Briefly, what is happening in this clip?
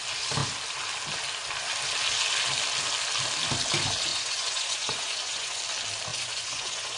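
Ground meat sizzling in a hot frying pan of onions as it is scraped in from a plastic tub.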